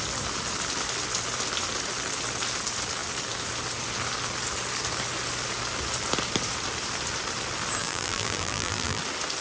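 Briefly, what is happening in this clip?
Heavy rain falling, a steady hiss with a few sharper, louder drop hits scattered through it.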